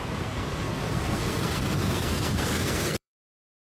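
Sea waves breaking and washing in, growing slightly louder, then cut off abruptly a little after three seconds in.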